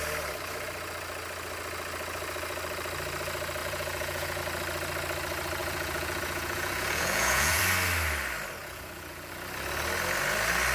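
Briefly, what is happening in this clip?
Renault Trafic's four-cylinder turbo-diesel engine idling steadily, revved up and let fall back to idle several times.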